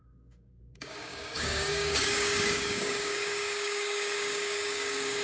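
Power drill running with a steady whine, boring a pilot hole into a hard old pine 2x4 stud; it starts about half a second in.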